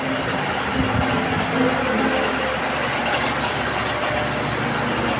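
A steady mechanical hum with a broad even noise over it, with a faint low tone in the first couple of seconds.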